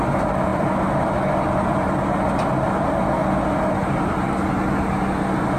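Steady in-cabin noise of a Boeing 737-800 in flight on descent: the hum of its CFM56-7B turbofan engines mixed with the rush of airflow, with a steady low drone underneath.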